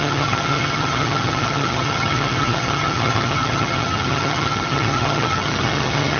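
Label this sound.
car engine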